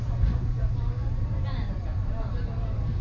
Gongliao Dist., New Taipei City - inside the Trains